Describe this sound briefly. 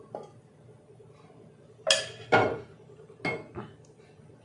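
Metal pots and kitchen utensils clinking and knocking: a few separate sharp knocks.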